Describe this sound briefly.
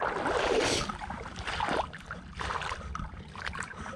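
Irregular splashing and sloshing in shallow water, coming in uneven bursts.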